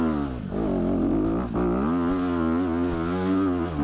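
Dirt bike engine running under load up a hill, its pitch rising and falling again and again as the throttle is worked.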